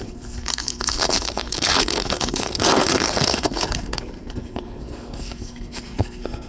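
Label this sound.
card pack wrapper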